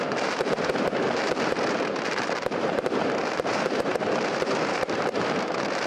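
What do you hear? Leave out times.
Fireworks display with a pyrotechnic waterfall burning and small aerial effects bursting: a dense, steady crackle of many small bangs, with no single big shell burst standing out.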